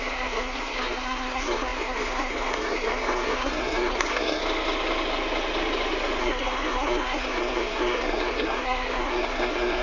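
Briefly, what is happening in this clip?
Double-decker bus diesel engine running at idle as the bus manoeuvres slowly around the depot yard: a steady engine drone with a few sharp clicks scattered through it.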